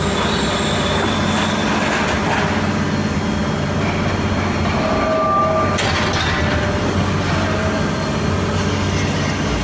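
Plastic injection moulding machine running with a 24-cavity preform mould: a steady mechanical hum, with a few sharp metallic knocks and a short whine about five seconds in, followed by two knocks close together about a second later.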